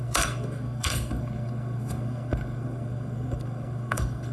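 A few sharp clicks of fingers tapping on and handling the phone that is recording, the loudest about a third of a second in, others near one second and near the end, over a steady low hum.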